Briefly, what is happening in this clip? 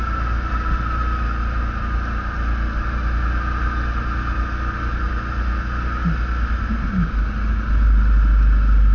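All-terrain vehicle engine running under way at low trail speed with a steady low rumble.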